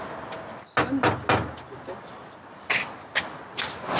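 Footsteps on paving with small clicks: a few light, sharp knocks spaced irregularly, clustered about a second in and again near the end, over a quiet background.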